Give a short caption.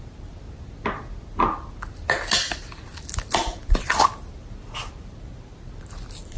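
Glossy slime squished and stretched by hand, making sticky clicks and crackles.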